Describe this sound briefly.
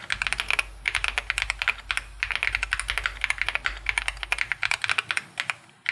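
Continuous fast typing on a Wuque Studio Mammoth 75 gasket-mounted mechanical keyboard: Wuque Onion switches (PC top housing, nylon bottom housing, POM stem) on a polycarbonate plate, under GMK doubleshot ABS keycaps.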